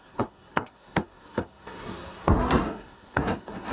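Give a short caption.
Hammer blows on wooden boards.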